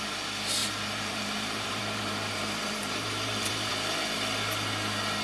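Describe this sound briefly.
Truck engine idling, heard from inside the cab: a steady low hum that grows gradually louder, with a few faint clicks.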